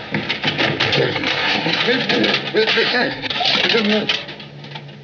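A man's muffled voice through a gas mask, a few short, cooing-like hoots amid crackling and rustling.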